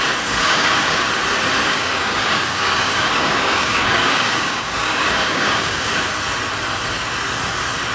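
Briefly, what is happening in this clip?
Oxy-fuel torch flame hissing steadily while it heats a steering wheel hub on its shaft, to loosen a seized part before quenching.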